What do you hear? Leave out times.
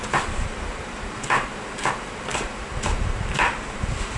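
Knife cutting a white gourd (bottle gourd) into strips on a plastic cutting board.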